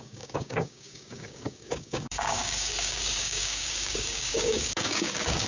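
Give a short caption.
A kitchen knife chopping an onion on a wooden cutting board.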